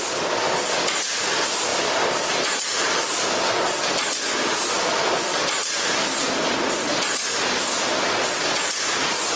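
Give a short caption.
Horizontal pouch-packing machine running steadily: a continuous mechanical clatter with an even rhythm of sharp clicks.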